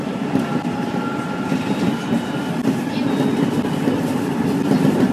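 Nankai Koya Line electric train running at about 60–67 km/h, heard from the driver's cab: steady rolling noise of wheels on rails while it picks up speed, with faint whining tones above it.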